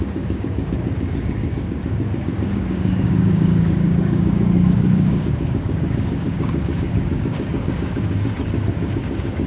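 Road traffic engines running steadily on the street, with one vehicle getting louder as it passes about two and a half to four and a half seconds in.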